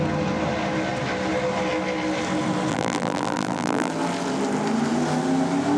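NASCAR stock car's V8 engine running at speed as the car passes close by on the track. The engine note dips as it goes past, then climbs again near the end.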